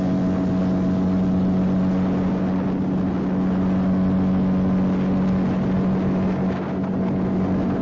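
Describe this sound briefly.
Small outboard motor on a boat running steadily at cruising speed, with water rushing past the hull.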